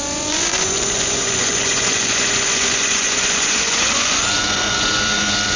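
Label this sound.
RC plane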